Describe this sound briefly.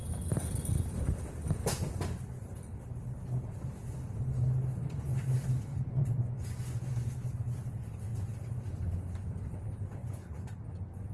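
Double-decker bus driving along, heard from on board: a steady low engine and road drone.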